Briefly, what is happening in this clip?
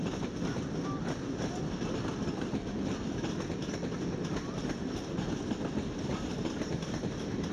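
Steam-hauled train of vintage coaches rolling out over station points: a steady rumble with wheel clatter throughout.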